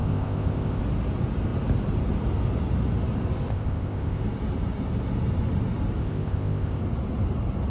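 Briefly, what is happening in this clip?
A car being driven, heard from inside the cabin.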